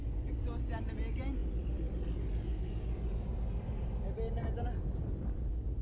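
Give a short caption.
Loud, steady low rumble of a ship's engine exhaust and machinery inside the funnel casing, with a man's voice speaking in short bursts over it.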